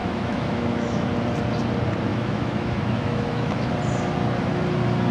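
Steady mechanical hum of distant machinery, with several low steady tones that grow a little stronger about four and a half seconds in. A faint short high chirp sounds twice.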